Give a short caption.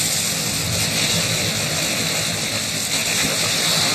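Sea water rushing and splashing as southern right whales roll and jostle at the surface, a steady loud rush of churning water.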